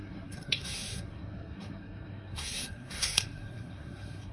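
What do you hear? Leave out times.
An applicator being rubbed over plastic car trim, working in plastic restorer.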